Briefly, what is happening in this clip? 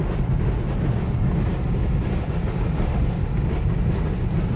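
Steady low road rumble inside a car cabin at highway speed: tyre noise and engine drone, with wind rushing over the body.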